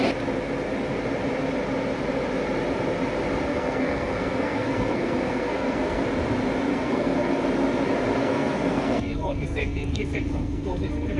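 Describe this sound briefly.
Steady hum from a parked passenger train's coaches, their air-conditioning running, with a low steady tone.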